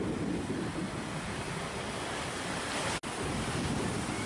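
Rough sea surf breaking and washing on a shore, with wind buffeting the microphone. The sound cuts out for an instant about three seconds in, then the same rushing noise carries on.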